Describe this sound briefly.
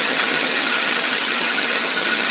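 Stone-crushing plant running.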